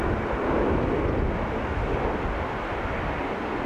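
Airbus A330 jet airliner climbing out just after takeoff: the steady low rumble and rushing noise of its two jet engines at climb power.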